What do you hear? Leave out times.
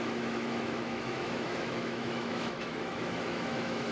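Steady hum and rumble of industrial machinery running, with a constant low tone.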